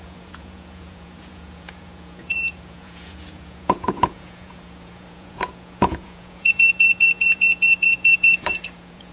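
Non-contact voltage tester pen beeping as it is held against a live outlet, its alarm signalling that it detects voltage. There is one short beep about two and a half seconds in, a few handling clicks, then rapid beeping at about six a second for two seconds near the end.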